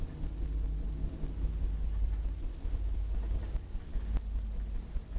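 A steady low rumble with a faint hum over it.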